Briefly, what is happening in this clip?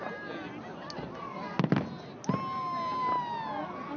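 Aerial fireworks shells bursting.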